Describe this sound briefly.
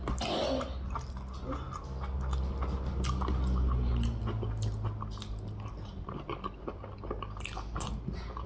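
Close-up chewing of goat head meat.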